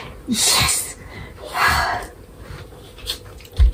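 Two heavy breaths out from a person who has just come down from a headstand, the first about half a second in and the second about two seconds in. A low thump comes near the end as she gets to her feet.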